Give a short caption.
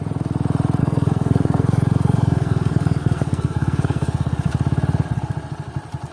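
Motorcycle engine running steady while riding slowly along a gravel road.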